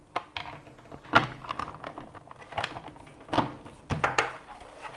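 Light plastic clicks and taps, five or six in an irregular series, as a 3D-printed plastic lid and small screws are handled and set in place.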